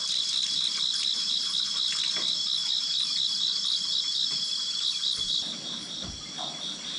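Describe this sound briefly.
Night-calling insects in a steady, high, rapidly pulsing trill.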